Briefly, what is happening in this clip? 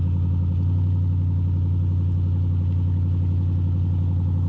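A pickup truck's engine running steadily with a low hum as it tows a boat trailer carrying a loaded kayak up out of the water.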